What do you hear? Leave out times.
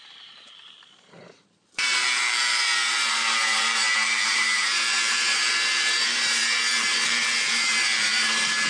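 Electric angle grinder with a 40-grit flap disc grinding down a cut metal wheel hub.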